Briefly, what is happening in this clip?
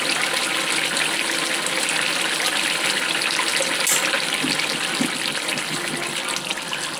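Potato and eggplant soup simmering in a metal pot, a steady bubbling and popping.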